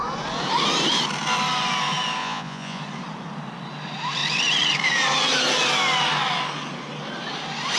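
Arrma Limitless RC car's Castle Mamba Monster X brushless motor whining on a 4S battery as the car speeds along the road. There are three runs: the high whine climbs steeply in pitch as it accelerates, then slides back down.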